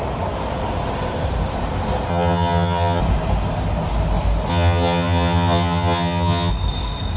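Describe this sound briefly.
MARTA subway train running through an underground station.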